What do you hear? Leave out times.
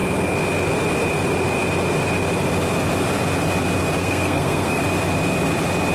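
Refrigeration condensing unit running: the Copeland compressor and condenser fan give a loud, steady hum and rush of air.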